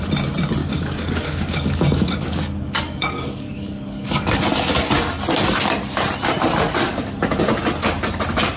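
Kitchen handling sounds: a wire whisk stirring batter in a glass mixing bowl with light ticks against the glass. Then, from about four and a half seconds in, a dense run of crinkling and clicks as a paper flour bag is handled and a metal measuring cup scoops from it.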